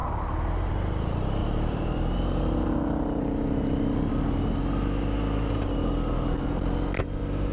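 BMW R18 First Edition motorcycle's 1.8-litre boxer twin running while the bike is ridden along a road. The engine note rises about two and a half seconds in and then holds steady. There is a brief knock near the end.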